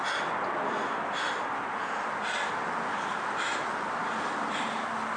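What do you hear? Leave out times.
A man breathing hard.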